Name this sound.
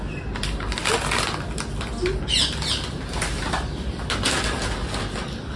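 chip packet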